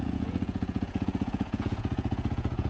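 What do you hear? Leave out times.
2019 Kawasaki KX450 single-cylinder four-stroke dirt bike engine idling steadily with a rapid, even beat, warming up before riding.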